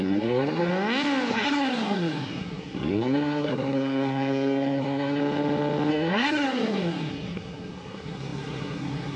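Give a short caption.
Kawasaki Z900's inline-four engine revved on the stand.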